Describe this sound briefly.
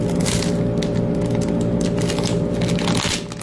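A trading-card pack wrapper handled, peeled and torn open by hand.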